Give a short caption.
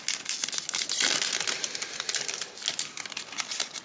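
Foil Yu-Gi-Oh! booster pack crinkling in the hands and being torn open.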